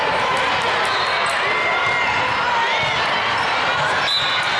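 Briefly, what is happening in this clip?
Busy, echoing volleyball hall: volleyballs being hit and bouncing on the hardwood floor, with many overlapping voices of players and spectators.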